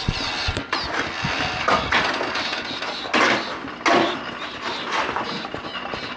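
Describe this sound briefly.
Well-digging crane's winch and pulley paying out rope to lower a tyre-weighted hook into the well: a steady mechanical running with scattered clicks and knocks.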